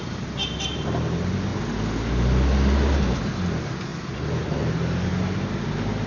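Mitsubishi L300 van's engine heard from inside the cab, pulling away in first gear: the revs climb, fall away about three and a half seconds in, then climb again. This is a test of whether the clutch still catches and drags in first and second after the clutch assembly was sprayed with WD-40.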